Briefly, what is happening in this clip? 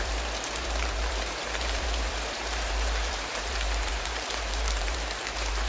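Rain ambience.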